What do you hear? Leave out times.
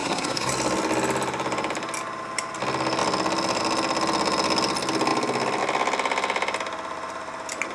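Sieg SX2P mini mill running.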